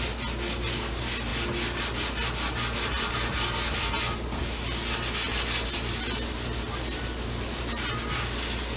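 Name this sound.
cloth rubbing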